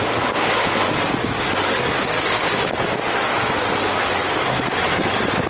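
A 4x4's engine running steadily under a dense rush of road and wind noise, with frequent small knocks and rattles as it drives over a rough dirt track.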